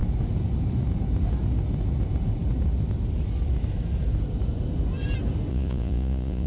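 Steady low rumble of an airliner cabin during descent: jet engine and rushing airflow. A little past the middle, a brief high squeak, followed by a faint click.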